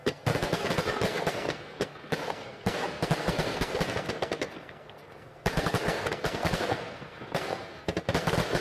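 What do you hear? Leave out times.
Lesli Thunderblock 100 firework cake firing in rapid runs.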